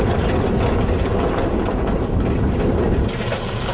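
Motor vehicle driving: a steady low rumble with faint knocks, which cuts abruptly about three seconds in to a quieter, steadier hum.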